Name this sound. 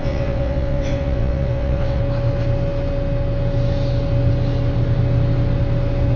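arbor press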